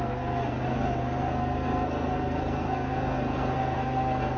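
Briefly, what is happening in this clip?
ATV engine running steadily while climbing a gravel road, with a high whine that wavers a little in pitch.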